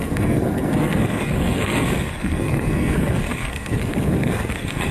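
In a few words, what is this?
wind noise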